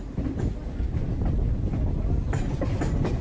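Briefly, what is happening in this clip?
Passenger train's coach wheels running over the track as it gathers speed out of the station: a steady rumble with irregular clickety-clack from the rail joints.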